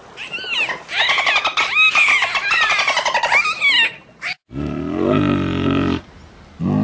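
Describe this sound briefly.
Polar bear calling: three long, low growling calls at a steady pitch, the third the longest and loudest, rising in pitch. Before them, a run of shrill, wavering high-pitched animal calls.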